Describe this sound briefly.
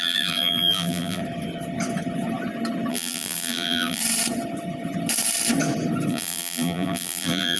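Stick (arc) welder tacking steel flat-bar floor supports onto a tricycle sidecar frame.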